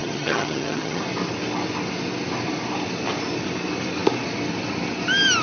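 A Ragdoll cat gives one short, high meow that rises and then falls, about five seconds in, over a steady low hum. A single sharp click comes just before it.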